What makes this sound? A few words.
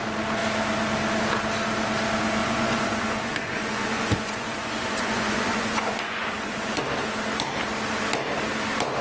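machine hum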